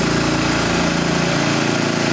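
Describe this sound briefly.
Six-inch gold suction dredge's engine running steadily at constant speed, an even drone with no change in pitch or loudness.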